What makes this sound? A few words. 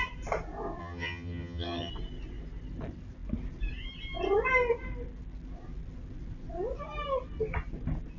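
cat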